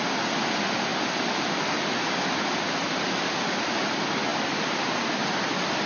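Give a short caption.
Whitewater of the Kootenai River rushing through the rapids and falls at Kootenai Falls: a steady, loud, unbroken noise of churning water.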